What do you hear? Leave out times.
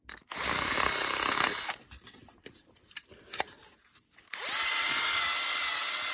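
Cordless drill with a step drill bit boring holes through white plastic electrical boxes.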